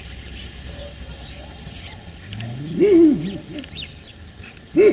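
Distant animal calls over a faint background: one drawn-out call that rises and falls about two and a half seconds in, then two short calls about half a second apart near the end.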